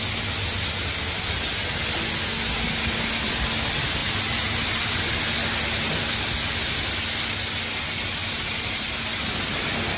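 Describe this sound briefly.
PDQ LaserWash 4000 touchless car wash spraying high-pressure water over the car: a steady hiss of spray with a low hum underneath.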